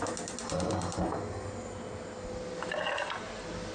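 Cumin seeds crackling in hot ghee in a wok: a quick run of sharp crackles in the first second and another short cluster about three seconds in, as the seeds begin to fry.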